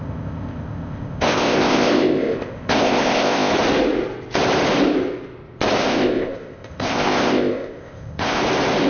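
An M4 carbine firing on full automatic in an indoor range: after a short pause, six bursts of about a second each come back to back, starting about one and a half seconds in.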